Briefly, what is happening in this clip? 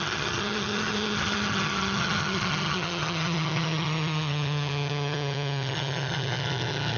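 Seat Ibiza 1.2 TSI's four-cylinder turbo petrol engine under load on a rolling road, heard through a resonated Scorpion cat-back exhaust.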